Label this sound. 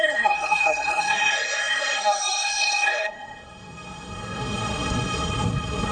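fire truck siren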